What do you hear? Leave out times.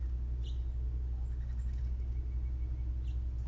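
Short, high chirps from small songbirds, about four in all, over a steady low electrical hum.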